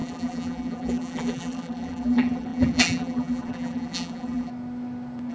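A steady low hum with a few faint clicks and taps from a salt jar being handled on the kitchen counter; the sharpest tap comes about three seconds in.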